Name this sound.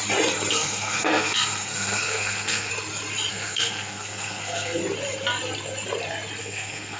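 stirring pot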